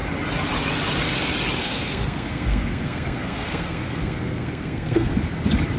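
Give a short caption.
A 4x4's engine running steadily, heard from inside the cab as it drives through floodwater. A rushing hiss of water spray from the tyres swells and fades in stretches.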